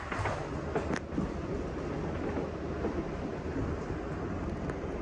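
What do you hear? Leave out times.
MBTA Blue Line subway train running on surface track, heard from inside the car: a steady rumble of wheels on rail.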